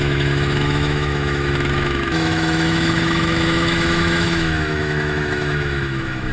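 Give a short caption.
Ski-Doo Mach 1's 583 Rotax two-stroke twin engine.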